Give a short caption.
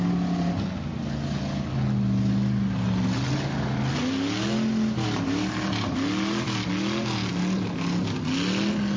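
A lifted mud truck's V8 engine revving hard as its tractor tires spin in the mud pit: a run of short rises and falls.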